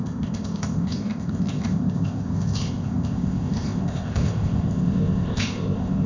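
Plastic wrap around a plant pot rustling and crinkling softly as the potted plant is handled and turned, with scattered light clicks and one sharper rustle near the end. A steady low hum runs underneath.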